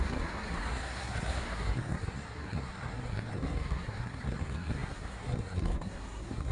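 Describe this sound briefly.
Airflow rushing and buffeting over the microphone as a weight-shift microlight trike glides on final approach with its engine off, giving a loud rumble with no engine note.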